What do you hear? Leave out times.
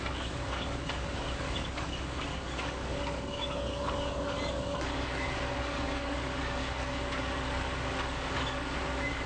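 Grimme Ventor 4150 self-propelled potato harvester running while lifting a crop: a steady mechanical drone with a constant whine and a regular ticking of the machinery.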